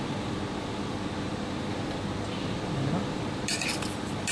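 Steady mechanical hum in the background. About three and a half seconds in come a few short clatters as cut tomatoes are tossed by hand in a stainless steel mixing bowl.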